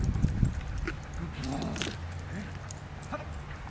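A dog giving a few short whines over a steady low rumble, with a few light clicks.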